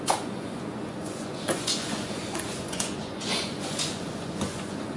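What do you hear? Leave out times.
A screwdriver unscrewing screws from the metal chassis plate of a Pioneer DDJ-1000 DJ controller: scattered small metallic clicks and taps as the tip seats and the screws turn.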